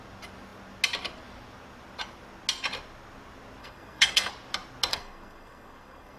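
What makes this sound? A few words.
nut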